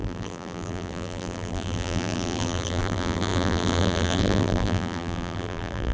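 Tata SUV cut down into a flatbed pickup, its engine running and its tyres churning through loose dry dirt as it drives close past. The rumble builds to its loudest about four seconds in, then eases a little.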